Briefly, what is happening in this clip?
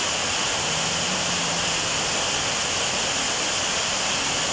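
Steady high hiss.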